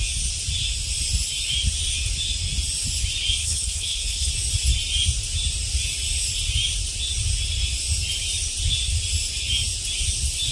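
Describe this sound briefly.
A dense, steady chorus of summer insects, a high shimmering drone. Underneath it runs a low, uneven rumble.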